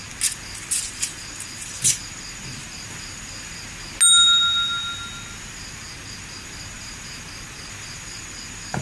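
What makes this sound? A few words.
ding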